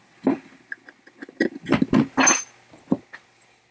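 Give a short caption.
Knocks and metallic clinks from handling a Strunk electric chainsaw's parts as they are taken apart, with a steel rod being worked out of its housing.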